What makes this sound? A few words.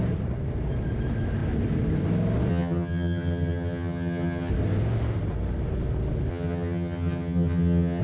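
race car engine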